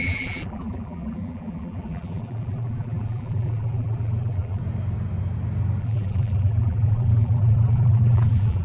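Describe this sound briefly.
Freight trains rolling past close by.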